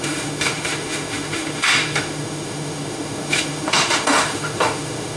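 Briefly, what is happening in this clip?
Small sharp clicks and taps of a screwdriver and plastic instrument housing being handled during reassembly.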